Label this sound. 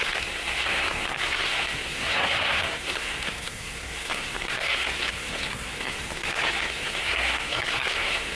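static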